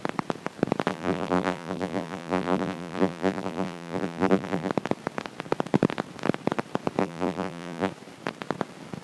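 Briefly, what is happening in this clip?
Continuous dense crackling: irregular clicks and rustles packed closely together without pause.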